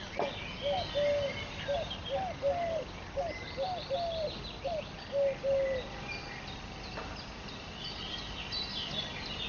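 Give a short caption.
Lakeside birdsong.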